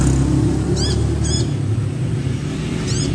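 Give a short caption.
A steady low engine hum.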